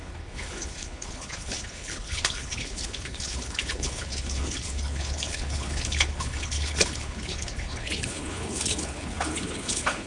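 Water running from a washbasin tap, splashing and dripping as hands are rinsed under the stream, with many small sharp splashes throughout.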